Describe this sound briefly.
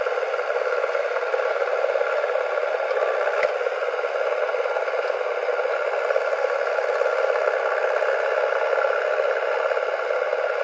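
JCB 3DX backhoe loader's diesel engine running steadily under load as the backhoe digs and swings.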